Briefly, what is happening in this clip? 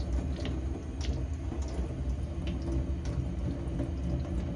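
Kitchen tap running into a stainless steel sink and over clumps of dried moss being rinsed and squeezed by hand to rehydrate them, with scattered small drips and splashes.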